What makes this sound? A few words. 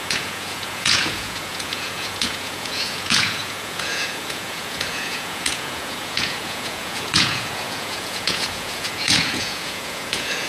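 football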